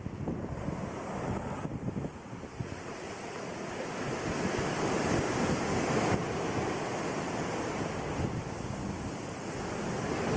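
Ocean surf breaking and washing up a sand beach, a steady rushing wash that swells louder about halfway through, with wind buffeting the microphone.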